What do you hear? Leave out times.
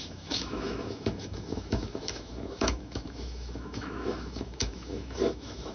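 Square sheets of patterned craft paper being folded and creased by hand: faint rustling broken by scattered short, crisp clicks of the paper.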